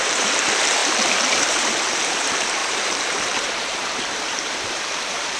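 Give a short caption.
Bandy Creek's shallow water running over rocks and small riffles.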